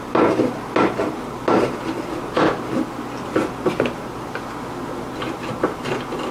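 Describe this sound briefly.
Scattered sharp metallic clicks and taps as a large 100-watt soldering iron and solder wick work the solder off a can capacitor's lug on a tube amp's metal chassis.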